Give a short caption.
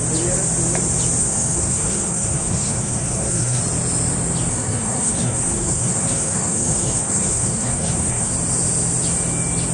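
Summer insect chorus, a steady high-pitched drone that does not let up, over a faint low hum.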